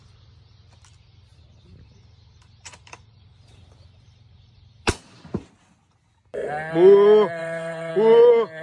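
A single rifle shot about five seconds in, fired at close range into a steer's head as a homekill slaughter shot, with a second sharp knock half a second later. After a brief gap a loud drawn-out pitched sound sets in, a steady tone with three rising-and-falling calls over it.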